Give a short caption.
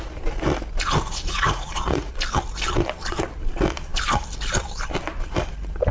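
Hard ice being bitten and crunched between the teeth, close to a lapel microphone: a frozen ice bar broken off in bites and chewed, a rapid, continuous run of sharp cracks and crunches.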